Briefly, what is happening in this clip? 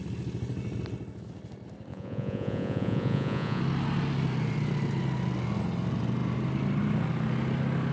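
Small dirt bike engine running under the rider, its pitch rising and falling as the throttle opens and closes.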